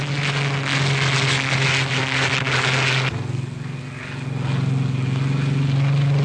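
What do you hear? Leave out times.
Four-engined propeller aircraft flying low overhead, its engines giving a steady drone.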